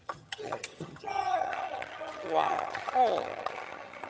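A table tennis ball clicks sharply off bats and table several times in quick succession. About a second in, shouts and applause from the crowd follow as the point ends.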